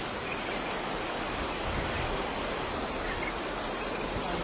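Crickets chirring in a steady, unbroken high trill over a constant low rumble.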